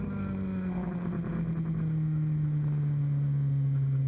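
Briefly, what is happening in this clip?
2003 Kawasaki Z1000's inline-four engine heard from the bike itself, with wind rushing past.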